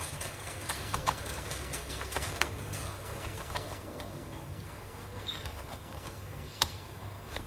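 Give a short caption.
Hand tool working small wooden patches and cleats inside an old violin's top.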